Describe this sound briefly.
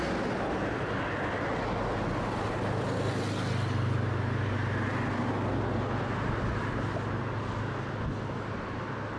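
Road traffic on the bridge roadway beside the footpath: cars passing in a series of swells.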